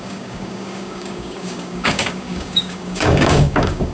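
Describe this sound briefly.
A wooden door being handled: a few scattered clicks.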